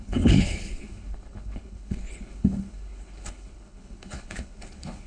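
Tarot cards being handled: a soft rustle about half a second in, then scattered light clicks and taps as cards are drawn from the deck and laid on a wooden table.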